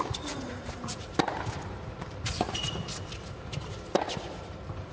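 Tennis rally on an indoor hard court: racket strikes on the ball about every second and a half, five in all, with short high squeaks of players' shoes between them over the low murmur of an arena crowd.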